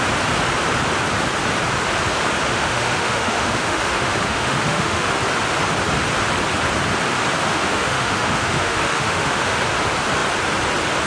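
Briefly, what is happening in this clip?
Rushing mountain stream tumbling over rocks and small cascades: a steady, even rush of water.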